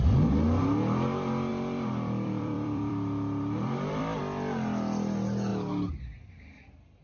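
Chevrolet TrailBlazer SS's V8 revved hard and held high during a burnout, rear tyres spinning and smoking. The revs dip about three and a half seconds in, climb again, then drop away about five and a half seconds in.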